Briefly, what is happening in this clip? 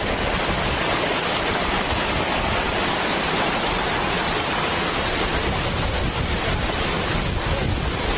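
Waterfall rushing: a loud, steady noise of falling water, with wind rumbling on the microphone.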